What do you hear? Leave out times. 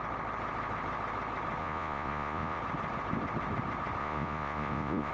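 Ford 6.9L diesel V8 running steadily to drive the Versalift bucket's hydraulics while the boom is raised, with a steady high whine throughout and a few irregular low surges.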